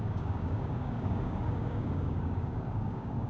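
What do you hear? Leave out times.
Street traffic.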